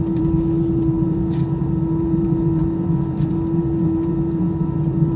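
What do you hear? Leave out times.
Airliner cabin noise: the jet engines' steady hum with a constant whine over a low rumble, heard from inside the cabin while the aircraft is on the ground. A few faint clicks sound through it.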